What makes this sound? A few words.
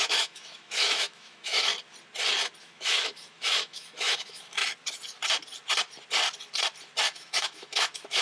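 knife cutting paper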